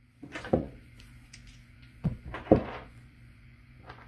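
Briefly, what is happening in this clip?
A small bouncing ball and goat knucklebone pieces knocking on a hard surface during a knucklebones (jacks) game: about six short knocks and taps, irregularly spaced, as the ball is bounced and caught and the bones are scooped up.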